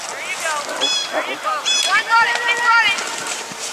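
Distant voices calling out in short, high-pitched cries, several overlapping.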